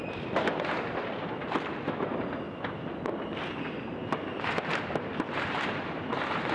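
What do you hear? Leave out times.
New Year fireworks going off from many launch points across a city at once: a continuous barrage of overlapping bangs and pops with no pause.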